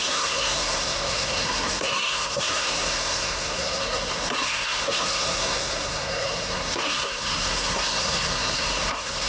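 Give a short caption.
Tractor-mounted three-point-hitch post driver hammering a wooden fence post into the ground.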